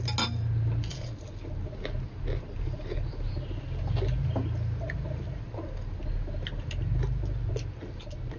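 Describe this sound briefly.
Tableware clinking: a metal spoon knocking against ceramic bowls and plates.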